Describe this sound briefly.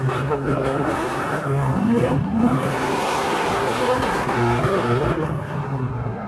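Ford Mustang drift car's engine revving hard.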